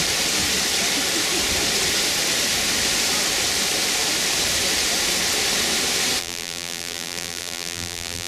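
A steady, even hiss of outdoor background noise, with faint voices coming in near the end.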